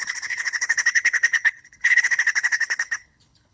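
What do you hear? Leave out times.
White-crested laughingthrush calling.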